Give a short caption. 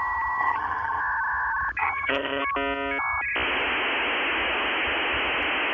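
Dial-up modem handshake: a steady high answer tone with faint regular clicks.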